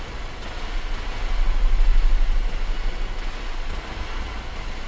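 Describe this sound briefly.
Dark ambient drone.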